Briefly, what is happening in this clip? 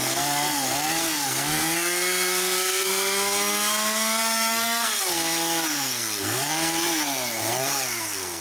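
Stihl two-stroke chainsaw cutting into a wooden carving, the engine revving up and easing off again and again as the cuts are made.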